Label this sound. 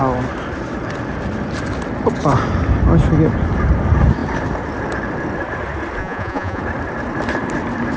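street traffic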